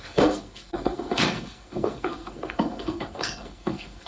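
Handling and opening an empty white cardboard box: a string of taps, clicks and scrapes of cardboard as the lid is worked off the base. The sharpest clicks come about half a second in and again about one and a half seconds in.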